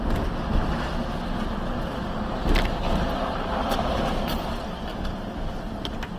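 A car's road noise heard inside the cabin while driving: steady tyre and engine noise, with a sharp thump about two and a half seconds in and a few lighter clicks.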